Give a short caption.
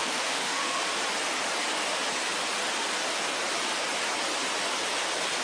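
Mountain stream cascading over boulders in a steady, loud rush of white water.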